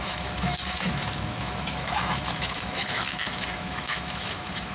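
Plastic cosmetics packaging being handled: a bottle and a small box are picked up and turned over, giving scattered light clicks, taps and rustles at irregular intervals over a faint steady hum.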